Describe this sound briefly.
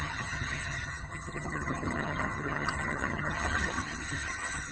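A scuba diver breathing through a regulator, heard underwater.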